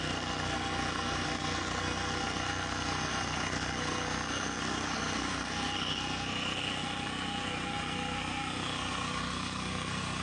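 Mercury 3.5 hp four-stroke single-cylinder outboard motor running steadily at about half throttle, pushing a kayak along, with water rushing past.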